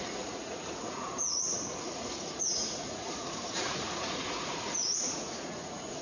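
A small bird giving three short, high chirps spaced a second or two apart, over a faint steady outdoor background hiss.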